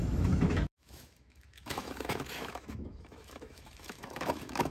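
Busy restaurant serving-line hubbub that cuts off abruptly about a second in. Then a hand handles a foam takeout clamshell, making irregular crackling, crinkling and creaking.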